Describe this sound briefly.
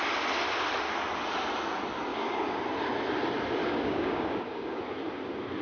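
Jet airliners landing on a wet runway.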